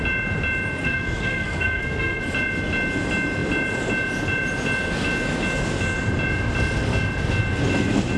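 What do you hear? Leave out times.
Double-stack container train of well cars rolling past: a steady rumble and clatter of steel wheels on the rails, with a steady high-pitched whine above it.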